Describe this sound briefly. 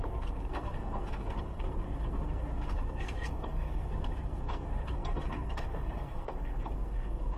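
Inside a car's cabin while driving slowly: a steady low rumble of engine and tyres.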